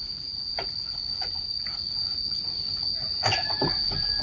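Insects droning: one steady, unbroken high-pitched tone. A few light knocks and rustles come near the end.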